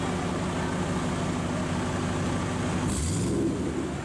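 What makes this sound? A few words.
car engine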